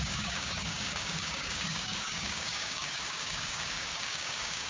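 Heavy rain falling steadily into a swimming pool and onto its wet concrete deck, a dense even hiss. The tail of a low thunder rumble dies away over the first couple of seconds.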